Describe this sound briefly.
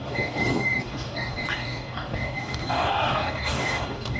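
Eating and drinking sungnyung (scorched-rice water) from a stainless steel bowl: a few clicks of a metal spoon against the bowl.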